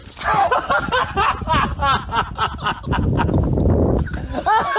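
People's voices exclaiming loudly without clear words, in short high-pitched calls. About three seconds in they give way to a stretch of low, dull noise, and the calls come back near the end.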